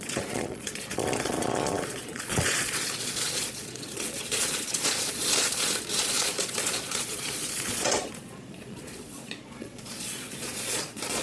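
Clear plastic wrapper crinkling as it is handled and torn open, with a sharp crackle about eight seconds in, then softer rustling as a paper napkin is pulled out and unfolded near the end.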